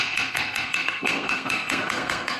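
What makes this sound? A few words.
chisel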